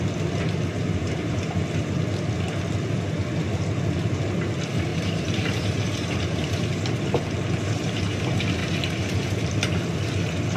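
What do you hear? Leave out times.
Steady kitchen noise while cooking: an even hiss over a low hum, with a few light clicks of dishes and utensils.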